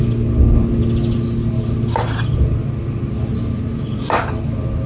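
Chef's knife cutting through an orange on a wooden cutting board, the blade knocking sharply on the board twice, about two seconds apart.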